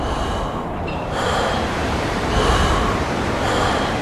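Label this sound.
breathing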